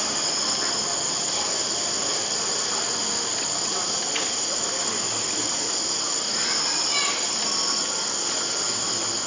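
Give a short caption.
Steady, unbroken chorus of night-calling insects, high-pitched.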